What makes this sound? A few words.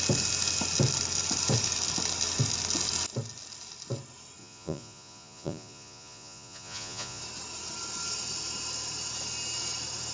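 welding arc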